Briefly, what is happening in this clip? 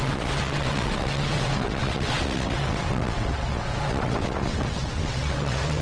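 Motorboat under way: the engine runs at a steady low hum, with wind noise on the microphone and the sound of water around the hull.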